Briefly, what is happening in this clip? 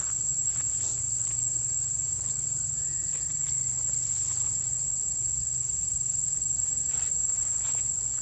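A steady, high-pitched insect drone, unbroken at one level, with faint scattered rustles of dry leaf litter.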